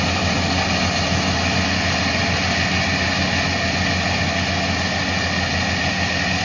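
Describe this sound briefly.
Kartar 4000 combine harvester running steadily while harvesting, its engine and machinery giving a constant low hum. The sound slowly fades as the machine moves away.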